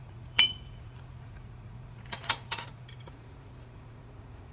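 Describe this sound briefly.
Metal tools clinking against the steel frame, door and latch of a homemade electric furnace as it is opened and worked, in scattered sharp clinks.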